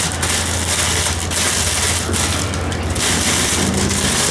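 Clear plastic packaging crinkling and rustling in repeated bursts as it is handled and pulled off a part, stopping shortly before the end.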